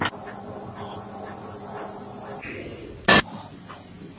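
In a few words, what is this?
ticking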